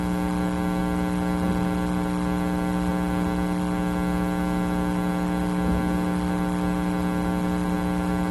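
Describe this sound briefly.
Low-level steady electrical hum, a few fixed tones held unchanged, with a few faint brief sounds.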